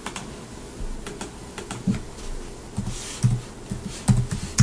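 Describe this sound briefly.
Keystrokes on a computer keyboard.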